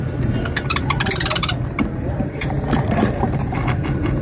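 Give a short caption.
Clicks and scratches from budgies in a wire cage and wooden nest box.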